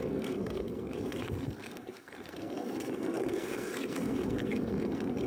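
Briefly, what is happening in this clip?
Small hard wheels rolling over rough, cracked asphalt, heard close up from a moving rider.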